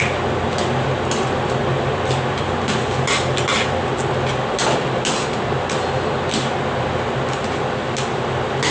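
A metal spoon stirring a thick salted-egg sauce in a steel wok as it reduces toward a sticky glaze, scraping and clicking irregularly against the pan. A steady low hum runs underneath.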